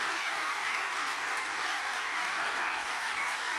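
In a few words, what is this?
applause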